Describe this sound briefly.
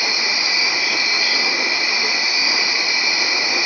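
Steady chorus of night-singing insects, a constant high-pitched drone in several pitch bands, with a still higher buzz joining in now and then.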